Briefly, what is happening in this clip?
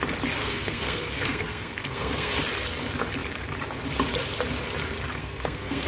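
Mutton pieces sizzling and bubbling in oil and their own juices in a wok, stirred with a spatula.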